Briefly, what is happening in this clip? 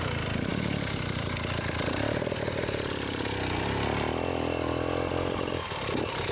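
KTM enduro motorcycle engine running at low revs as the bike is ridden slowly over dirt.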